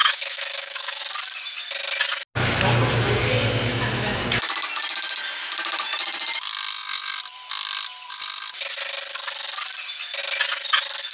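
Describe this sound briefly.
Tools rubbing and rasping on wood in a run of short clips that start and stop abruptly.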